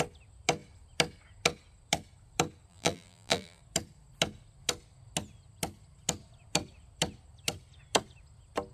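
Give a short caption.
Blade chopping into wood with sharp, evenly spaced strikes.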